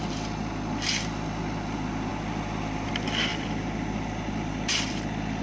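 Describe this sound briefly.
Kubota mini excavator's diesel engine running steadily, with five short sharp clicks at irregular intervals.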